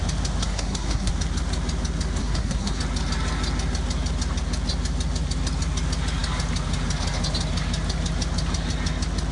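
Mud truck's engine running steadily at low revs, with a rapid, even pulse.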